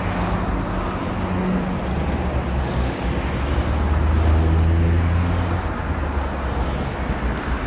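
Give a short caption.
Car driving in road traffic: a low engine hum over road noise that swells and eases several times.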